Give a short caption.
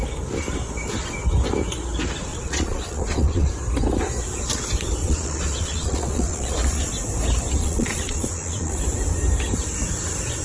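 Footsteps crunching over gravel and dry grass, with wind rumbling on the microphone, while a bird chirps over and over in quick falling notes.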